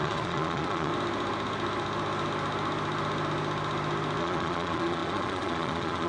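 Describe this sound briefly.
Film projector running: a steady mechanical whir at an even level.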